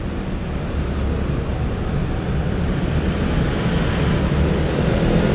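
City road traffic, mostly motorcycles passing close by, making a steady rumble of engines and tyres that grows a little louder toward the end.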